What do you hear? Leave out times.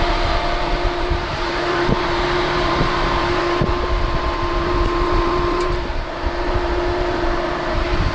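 A loud, steady, fan-like rushing noise with a faint wavering hum.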